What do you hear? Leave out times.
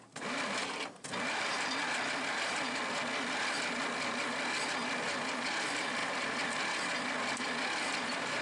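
Starter cranking a Chrysler industrial 218 flathead six that will not fire: two short cranks.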